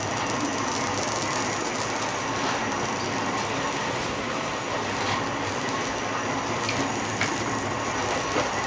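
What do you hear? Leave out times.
Old Samsung 21-inch CRT television just switched on after a board replacement, its speaker giving out a steady rushing static hiss over a low hum, with a few faint clicks as the picture tube warms up to a blank blue screen.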